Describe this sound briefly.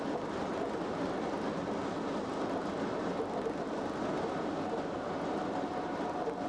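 Steady running noise inside the cab of a Class 87 25 kV AC electric locomotive at speed: wheels on rail and the locomotive's machinery.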